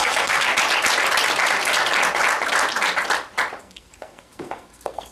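Audience applauding, fading out a little under three and a half seconds in, followed by a few scattered single claps.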